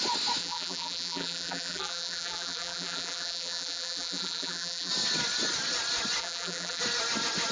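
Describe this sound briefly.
Small electric angle grinder fitted with a sanding disc, running steadily with a high whine that wavers slightly in pitch as it is pressed onto a wooden board, over the hiss of the abrasive on the wood.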